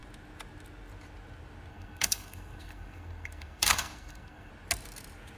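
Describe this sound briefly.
Small scattered clicks and ticks of a plastic pry tool working ribbon-cable connectors and latches loose on an IBM ThinkPad 701C laptop's motherboard.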